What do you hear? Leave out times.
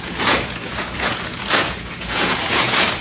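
Tissue paper rustling and crinkling as it is pulled from a cardboard box and bunched up, with a few sharper crackles.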